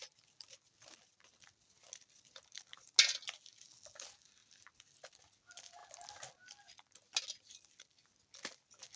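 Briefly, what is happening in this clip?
Dried popcorn kernels being twisted and rubbed off the cob by hand, dropping into a tray in scattered faint clicks and rattles.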